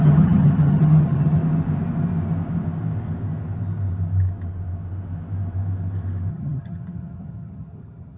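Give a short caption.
Wind tunnel fan run up to full power.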